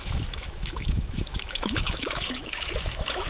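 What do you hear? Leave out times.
Water splashing and sloshing at close range.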